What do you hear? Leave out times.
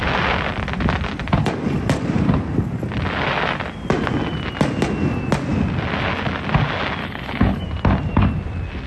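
Aerial fireworks display.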